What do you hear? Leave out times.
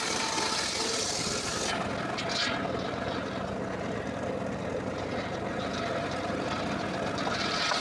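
Homemade circular saw bench ripping dry acacia wood lengthwise: the machine runs steadily under the hiss of the blade cutting.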